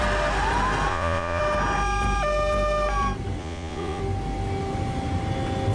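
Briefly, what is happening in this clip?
Several emergency-vehicle sirens sound at once over a low vehicle rumble, some alternating between two tones and one wailing up and down.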